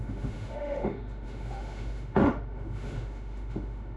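Hands squeezing and massaging salted shredded cabbage in a glass bowl, bruising it so it releases its juices. A single sharp knock, the loudest sound, comes about halfway through.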